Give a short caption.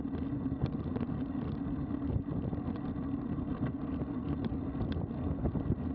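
Wind rushing over a bicycle-mounted camera's microphone along with road bike tyres rolling on asphalt at about 45–50 km/h, a steady noise with many small ticks and rattles scattered through it.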